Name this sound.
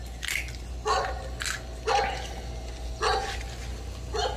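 dog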